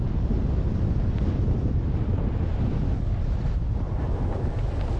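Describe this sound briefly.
Wind buffeting an action camera's microphone as a skier goes downhill.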